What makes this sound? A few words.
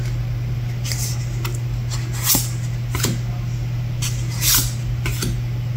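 trading cards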